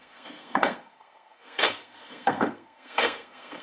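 Hand plane run on its side along a shooting board, shooting the end grain of a mitre: repeated back-and-forth strokes, a quick swish about every 0.7 s.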